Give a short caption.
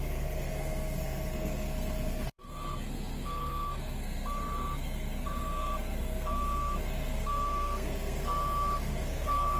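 L&T 1190D single-drum vibratory roller's diesel engine running steadily.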